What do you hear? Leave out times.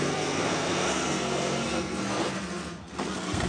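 Monster truck engines revving hard, their pitch rising and falling as the trucks throttle up and back off.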